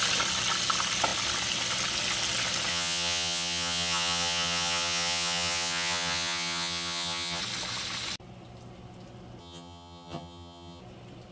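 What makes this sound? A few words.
frying oil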